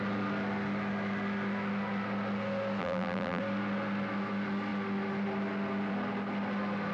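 Loud distorted electric guitars from a punk band playing live, held notes droning steadily with no clear beat.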